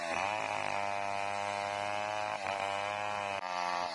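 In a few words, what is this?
chainsaw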